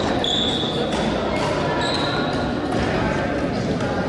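Echoing gymnasium din of several badminton games: light racket hits on shuttlecocks and two short high squeaks of shoes on the court floor, one about half a second in and one about two seconds in, over children's voices.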